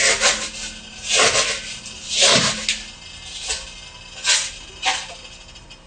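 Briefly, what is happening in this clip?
Diced red onion being handled on a cutting board.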